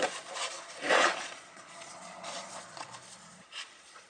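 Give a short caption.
A foil-lined canvas insulated bag being closed.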